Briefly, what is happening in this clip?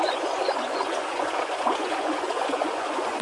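Shallow rocky creek flowing, a steady babble of water over stones.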